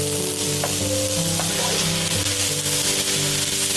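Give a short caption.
Diced onion sizzling as it fries in hot vegetable oil in a frying pan, stirred with a slotted spatula.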